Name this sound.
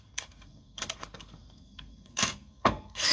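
impact wrench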